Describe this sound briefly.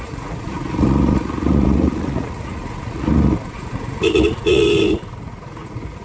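Royal Enfield Classic 350's single-cylinder engine running, heard from the saddle, its sound swelling and easing as the throttle opens and closes through the bends.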